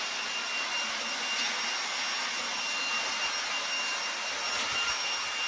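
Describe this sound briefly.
iRobot Roomba 981 robot vacuum running, a steady whir of suction and brushes with a constant high-pitched motor whine, as it picks up scattered potting soil and pet hair from a tiled floor.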